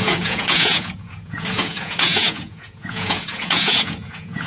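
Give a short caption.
Horizontal stand-up pouch form-fill-seal machine running.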